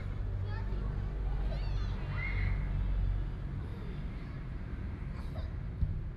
安東公園, Da'an District, Taipei City - in the Park
Mother and child, in the Park